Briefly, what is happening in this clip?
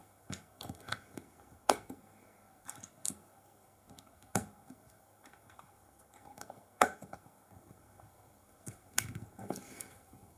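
Plastic K'nex rods and connectors clicking and snapping together as pieces are fitted by hand.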